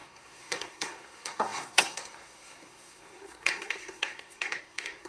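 Plastic tube connection nuts being unscrewed by hand from the top and bottom of a Seko Tekna Evo dosing pump head: scattered small clicks and scrapes of plastic on plastic, the sharpest click about one and a half seconds in.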